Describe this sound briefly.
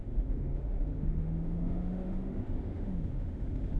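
Car engine and tyre rumble heard from inside the cabin while driving. After slowing.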